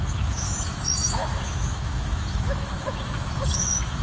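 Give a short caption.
Outdoor pasture ambience: a steady high-pitched insect drone.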